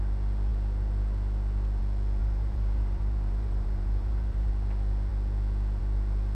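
Steady electrical mains hum, with its low buzz and overtones and a faint hiss behind it.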